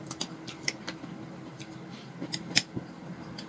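Metal spoon clinking and scraping against a small glass bowl as creamy dessert is scooped and stirred: a string of sharp, irregular clicks, the loudest a little over two and a half seconds in.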